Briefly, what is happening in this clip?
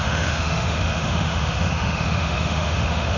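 Tractor engine running steadily while towing a John Deere C451R baler-wrapper at work, the machinery giving a fast, high-pitched clatter over the engine's steady drone.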